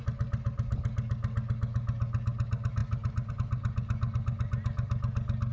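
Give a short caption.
Kromhout single-cylinder hot bulb engine running with a steady, fast, even chugging beat.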